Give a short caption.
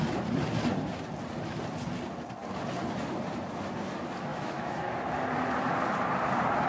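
Burning fire poi whirling through the air.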